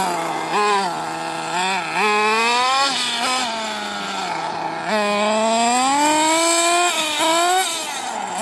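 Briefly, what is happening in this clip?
Radio-controlled buggy's motor revving up and down as it is driven fast, its pitch rising and falling with the throttle.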